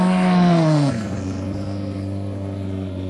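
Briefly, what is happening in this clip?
Drag-racing motorcycle engine revved hard and held at high revs through a burnout, with two brief dips.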